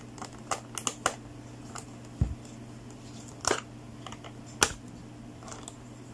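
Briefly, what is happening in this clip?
Light plastic clicks and taps of a toy's battery compartment being worked by hand.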